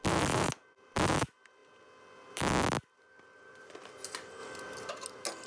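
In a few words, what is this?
MIG welder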